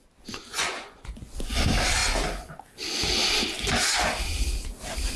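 Hand seaming pliers gradually bending up the seam flange of a sheet-metal roofing panel: a series of scraping, rubbing sounds of about a second each as the metal is worked bit by bit, with a few dull low knocks.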